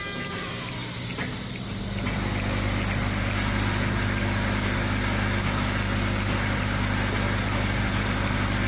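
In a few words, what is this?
bowl feeder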